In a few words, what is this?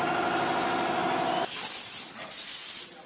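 machine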